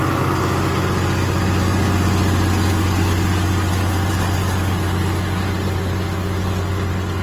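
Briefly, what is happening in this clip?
New Holland 8970A tractor's six-cylinder turbo diesel running steadily under load, pulling a six-furrow semi-mounted plough through the soil.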